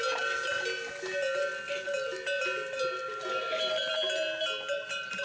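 Several goat bells clanking and ringing at different pitches, overlapping irregularly as the goats move about.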